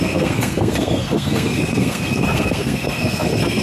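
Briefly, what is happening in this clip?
Electric fishing reel's motor whining as it winds in line on a hooked fish.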